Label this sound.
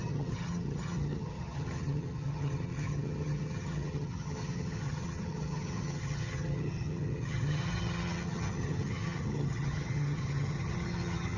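vehicle engine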